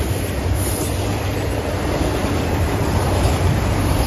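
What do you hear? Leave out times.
Double-stack intermodal well cars rolling past close by: a loud, steady rumble of steel wheels on rail, with an occasional sharp click.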